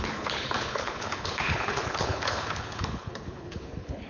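A small group of people clapping: a round of irregular, overlapping claps that thins out near the end.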